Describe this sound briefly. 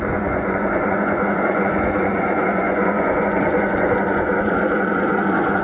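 1:32 scale Accucraft K27 battery-powered model steam locomotive running fast on garden track, its old Sierra onboard sound system playing a simulated steam sound over the running noise of the wheels. The sound system is not quite set up right.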